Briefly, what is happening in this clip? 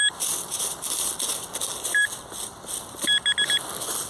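Handheld metal-detecting pinpointer beeping.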